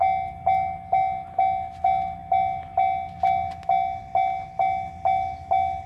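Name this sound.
level crossing bell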